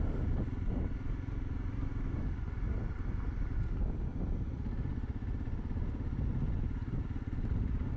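Motorcycle engine running steadily at low speed while the bike rides a rough dirt track, with a fast, even low pulse throughout.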